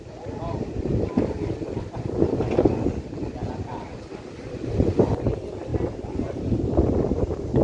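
Wind buffeting the microphone in uneven gusts, a rumbling outdoor noise that rises and falls throughout.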